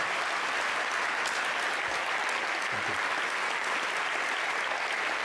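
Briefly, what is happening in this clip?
A large audience applauding steadily, a dense, even wash of clapping hands.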